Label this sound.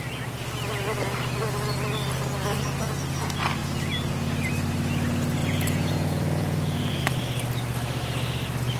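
buzz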